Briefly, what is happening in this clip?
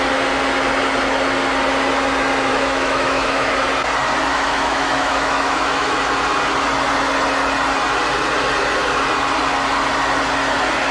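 Handheld hair dryer running steadily, blowing a steady whooshing noise with a low hum, as it dries a small wet dog.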